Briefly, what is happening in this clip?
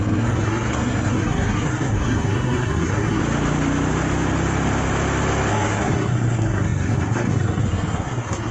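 Honda Supra X125 carburetted single-cylinder motorcycle engine running as the bike rolls and slows.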